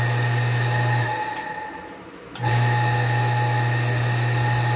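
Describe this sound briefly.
Half-HP peripheral water pump's electric motor running with a steady low hum and a high whine.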